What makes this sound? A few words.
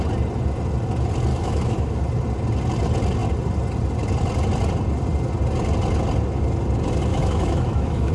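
diesel locomotive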